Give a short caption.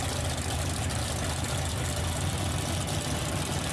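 Drag cars' V8 engines running loudly at the starting line.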